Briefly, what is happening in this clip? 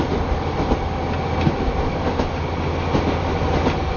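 Steady running noise of a diesel local train heard inside the carriage: a rumble of wheels on the rails and the engine, a faint steady whine, and light scattered clicks from the track.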